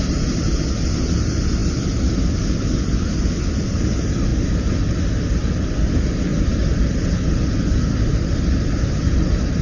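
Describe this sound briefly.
A waterfall pouring into a rocky plunge pool: a steady, even rush of water with no break.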